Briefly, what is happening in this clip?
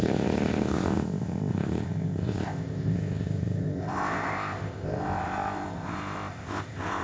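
Dirt bike engine revving hard under load on a steep, rutted uphill climb, its pitch rising and falling again and again.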